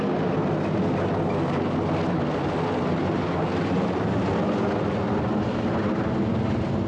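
Large helicopter flying past overhead: a steady drone of its rotors and engines.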